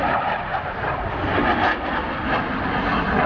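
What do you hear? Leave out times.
Saab J35 Draken jet fighter in flight.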